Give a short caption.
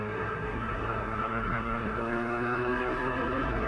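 Yamaha RXZ's single-cylinder two-stroke engine, breathing through an aftermarket under-belly exhaust, pulling under way.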